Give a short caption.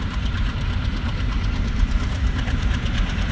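The Panchagarh Express passenger train approaching along the line, heard as a rumble that grows steadily louder and brighter as it nears.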